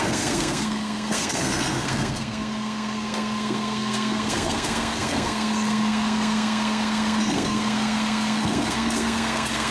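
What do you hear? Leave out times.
CCC McNeilus rear-loader garbage truck slowing to a stop, its engine note falling.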